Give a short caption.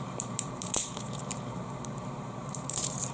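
A wooden pencil bent by hand until it snaps.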